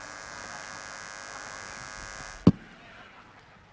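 Steady electrical buzz-hum from a live microphone and PA, with a high hiss over it, cut off by a sharp click nearly three seconds in, after which only faint background noise remains.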